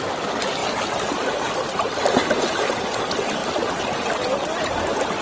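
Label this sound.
creek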